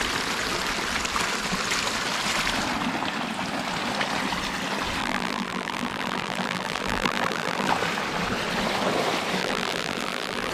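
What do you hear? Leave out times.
Creek water rushing steadily through a breach in a beaver dam, splashing down into the channel below as the pond behind it drains.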